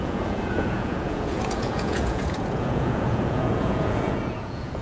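Steady background noise of a railway station concourse, with a brief high beep near the end.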